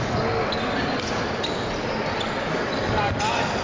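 Basketballs bouncing on a gym's hardwood court amid general gym noise, with voices talking in the background.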